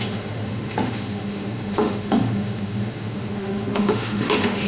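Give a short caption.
Wooden spatula stirring chicken pieces in a thick yogurt gravy in a nonstick kadai, knocking and scraping against the pan now and then.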